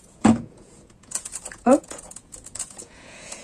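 Small handling noises of a plastic glue bottle and craft pieces on a cutting mat: a run of light clicks and taps through the second half, as the bottle is set down.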